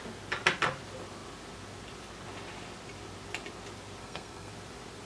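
Light clicks and taps of a small circuit board being handled and fitted into the metal alligator clips of a helping-hands stand: four sharp clicks in the first second, then two faint ticks a few seconds later.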